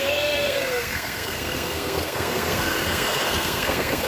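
Motorcycle engine running at low speed in street traffic, a steady low rumble heard from on the bike.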